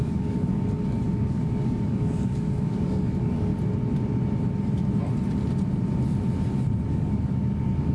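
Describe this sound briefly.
Inside the cabin of an Airbus A350-900 taxiing: a steady, even drone from its Rolls-Royce Trent XWB engines at taxi power and the cabin air system, with a steady mid-pitched whine on top.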